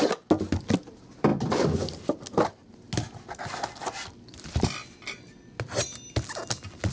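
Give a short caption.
Hands handling a 2011 Upper Deck Exquisite Football hobby box on a table: sliding the box out of its outer sleeve, setting it down and lifting off the lid. Many short knocks, scrapes and rustles of the box against the tabletop.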